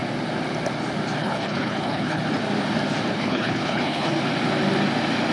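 Wakeboard tow boat running at speed, a steady engine drone mixed with rushing water, growing gradually a little louder as the boat passes close.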